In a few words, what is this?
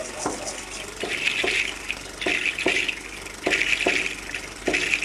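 rattle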